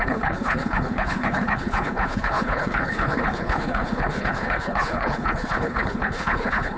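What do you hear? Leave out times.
1943 Bjørnevik 20 hp single-cylinder semi-diesel (hot-bulb) engine running steadily.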